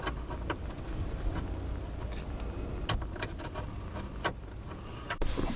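Scattered light clicks and taps, a few of them sharper, from hands working at plastic dashboard trim and fixings, over a low steady hum in a car cabin.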